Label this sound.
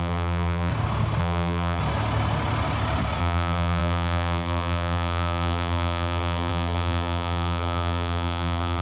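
diesel engine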